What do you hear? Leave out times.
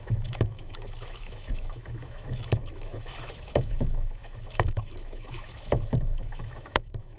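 Kayak paddling.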